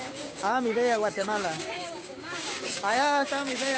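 Several people talking close by, in lively back-and-forth chatter, with someone calling out a name.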